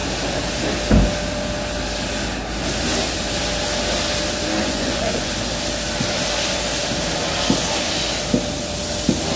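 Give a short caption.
Belanger car wash tunnel running: a steady hiss of water spray with cloth brushes rubbing, over a faint steady tone.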